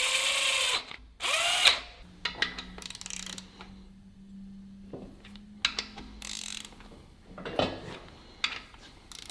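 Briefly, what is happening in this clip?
Electric ratchet run in two short bursts, its motor speeding up and slowing down each time, while a BMW N54 engine is assembled.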